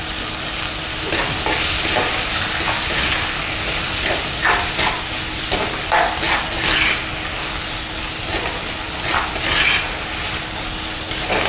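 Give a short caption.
Shallots and tomatoes sizzling in oil in a clay pot while being sautéed with salt.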